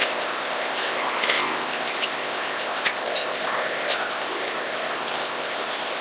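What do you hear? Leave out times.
Water falling and splashing from a small waterfall: a steady pattering hiss of many drops, like rain.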